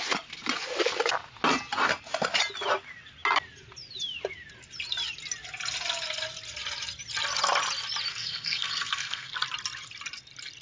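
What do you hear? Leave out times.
Clinks, taps and rattles of lightweight metal camp cookware and a canister stove being handled and the stove screwed onto a gas canister, with birds singing in the background.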